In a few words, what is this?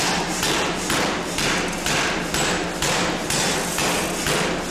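forging hammer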